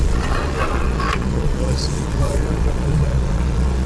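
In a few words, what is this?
car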